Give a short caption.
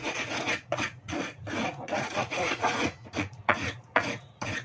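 Pestle (ulekan) grinding spice paste in a cobek mortar: quick repeated rubbing and scraping strokes of the pestle against the mortar's face.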